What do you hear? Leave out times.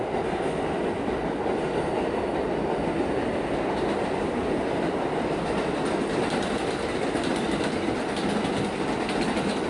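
R142A subway train pulling out past the platform.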